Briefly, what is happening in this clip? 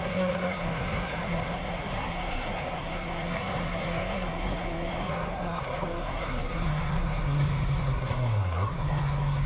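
Motorcycle engine running at road speed under wind rush on a bike-mounted camera.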